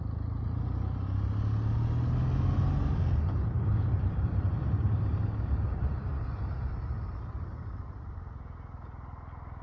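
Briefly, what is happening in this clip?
Kawasaki W650 air-cooled parallel-twin engine pulling away and accelerating through the gears, its pitch climbing and dipping at each shift while wind rush grows with speed.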